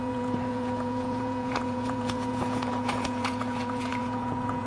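Printrbot Simple Metal 3D printer humming steadily with several constant tones as it sits waiting to heat up and home, with a few light clicks in the middle.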